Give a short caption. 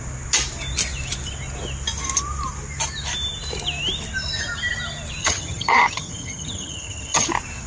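Half a dozen sharp knocks at irregular intervals, with faint whistling chirps and a steady high insect hum behind them.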